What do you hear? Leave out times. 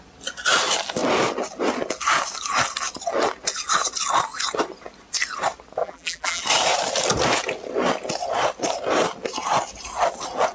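Metal spoon scraping and scooping powdery freezer frost in a plastic bowl, mixed with crunching and chewing as the frost is eaten; a dense, continuous run of short crackly strokes.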